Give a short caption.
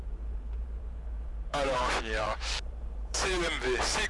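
Low steady drone of a Diamond DA40's piston engine idling, heard through the cockpit intercom recording, while the aircraft waits at the holding point.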